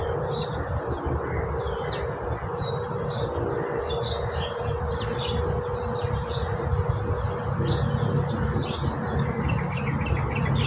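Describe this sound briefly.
Insect trilling: a high-pitched, rapidly pulsing trill that runs on steadily.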